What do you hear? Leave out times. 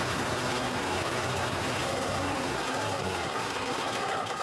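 Riding lawn mower's air-cooled engine running steadily.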